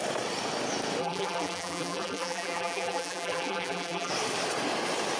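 Steady outdoor background hiss with a few sharp clicks and faint, short, high chirps now and then.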